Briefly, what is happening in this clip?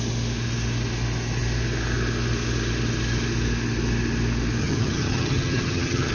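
Steady low machine hum, even throughout, with a faint high hiss over it.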